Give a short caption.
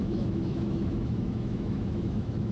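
Cabin noise inside a Boeing 767-300ER on the ground after landing: a steady low rumble from the engines and the rolling airframe, with a faint steady hum.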